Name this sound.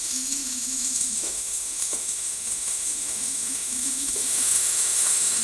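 sizzling food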